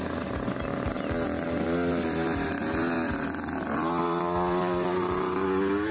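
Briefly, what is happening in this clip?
Small 50cc two-stroke dirt bike engine revving up and down as it is ridden, its pitch rising and falling.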